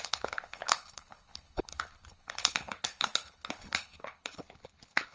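Plastic foil toy wrapper crinkling and tearing as it is pulled open by hand, a dense run of irregular crackles.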